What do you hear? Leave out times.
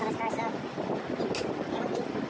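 Indistinct voices with a few sharp clicks from tools and parts being handled in a car's engine bay.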